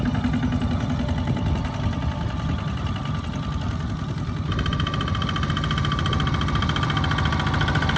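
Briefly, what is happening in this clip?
Kubota two-wheel walking tractor's single-cylinder diesel engine running steadily under load as it pulls a loaded trailer.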